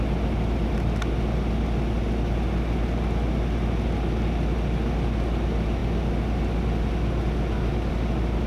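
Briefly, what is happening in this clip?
Parked fire truck's diesel engine idling, a steady, unbroken low rumble.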